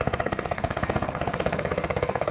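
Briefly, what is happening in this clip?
Ka-52 attack helicopter's rotors and turbines running in flight, a steady mechanical noise heard from on board that changes abruptly at each cut.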